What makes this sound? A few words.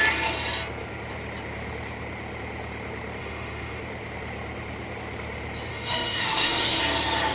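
circular saw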